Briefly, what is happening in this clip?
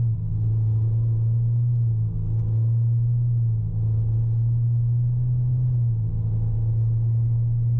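Volkswagen Amarok's 3.0-litre V6 turbo-diesel under full-throttle acceleration, heard from inside the cabin. It is a steady deep drone with a few brief dips as the 10-speed automatic shifts up.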